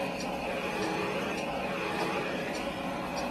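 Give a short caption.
Handheld torch flame running with a steady hiss over wet acrylic paint, heating it to bring silicone-oil cells to the surface.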